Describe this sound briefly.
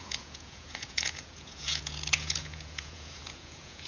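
Small plastic glitter bags crinkling and being torn open by hand.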